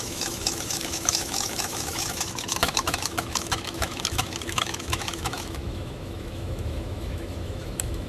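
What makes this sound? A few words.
pouring liquid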